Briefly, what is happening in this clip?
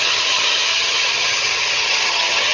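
Corded electric angle grinder cutting through mango branches. The motor's whine drops in pitch each time it bites into the wood and climbs back as it frees, many times over, with a rasping cutting noise.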